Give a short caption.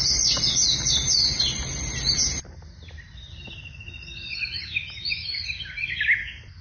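Wild birds singing repeated falling, warbled phrases, in short takes that start and stop abruptly.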